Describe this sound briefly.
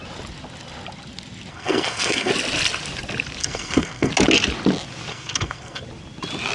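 Hooked largemouth bass splashing at the surface beside the boat as it is landed, with a few sharp knocks.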